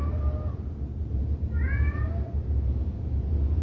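A cat meowing twice, short calls about two seconds apart, over a low steady hum.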